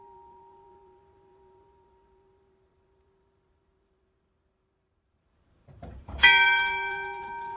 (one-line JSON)
{"title": "Pl. du Château, Frazé, France - Frazé - Église Notre Dame", "date": "2019-10-15 11:00:00", "description": "Frazé (Eure et Loir)\nÉglise Notre Dame\nUne seule cloche - 11 heures", "latitude": "48.26", "longitude": "1.10", "altitude": "191", "timezone": "Europe/Paris"}